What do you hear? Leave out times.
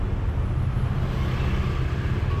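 Steady low engine rumble and road noise of a car driving along a street, with no sudden events.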